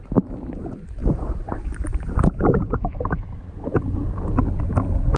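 Lake water sloshing and splashing around a hooked lake trout being fought beside a canoe, over a low rumble, with many irregular knocks. The sound drops away suddenly about five seconds in.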